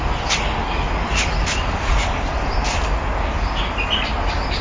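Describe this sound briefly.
Small birds chirping over and over, in short sharp notes scattered throughout, over a steady low hum.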